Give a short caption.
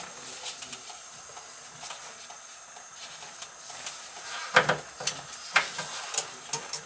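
Scattered light clicks and knocks of hands and tools working on an old laundry tub faucet.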